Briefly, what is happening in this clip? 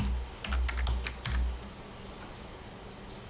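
Typing on a computer keyboard.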